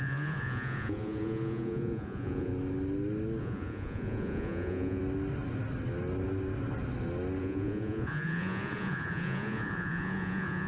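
Two-cylinder two-stroke snowmobile engine under way, its pitch rising and falling again and again as the throttle is worked. A steady high whine drops out early and comes back near the end.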